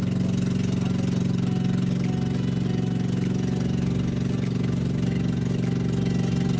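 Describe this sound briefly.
A small engine running.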